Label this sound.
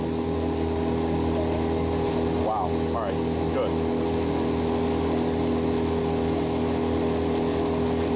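boat motor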